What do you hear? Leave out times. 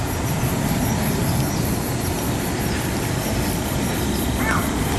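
Insects chirping steadily in a fast, even high-pitched pulse.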